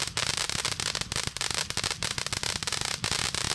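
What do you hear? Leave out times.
Happy Hour firework fountain burning.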